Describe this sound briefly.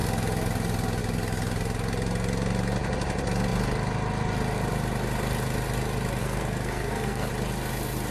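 Small engine of a ride-on DAKR tractor with a front flail mower running steadily while mowing tall grass, slowly fading as it moves away.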